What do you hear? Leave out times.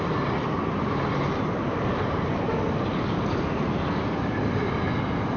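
Container wagons of a long freight train rolling past: a steady noise of steel wheels on rail, with clickety-clack from the wheels passing over rail joints.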